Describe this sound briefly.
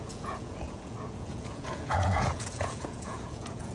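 Two dogs moving about on sandy ground.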